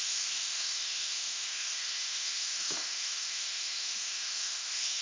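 Bacon and an egg sizzling steadily on a hot cast iron griddle, an even frying hiss, with a light click about three seconds in.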